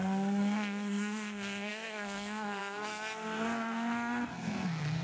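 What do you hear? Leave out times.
Autocross race car's engine running hard on a dirt track. It revs up and down several times.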